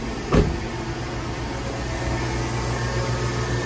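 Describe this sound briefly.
2005 Chevy Tahoe's LS V8 idling steadily soon after start-up, its valvetrain quiet with no lifter tick now that the leaking oil pickup tube O-ring has been replaced.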